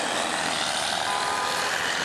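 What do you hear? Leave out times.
Heavy diesel trucks driving past close by, their engines pulling away and changing pitch as they run through the gears.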